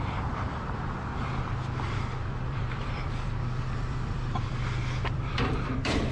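A vehicle engine idling steadily with a low hum, with a few sharp knocks near the end.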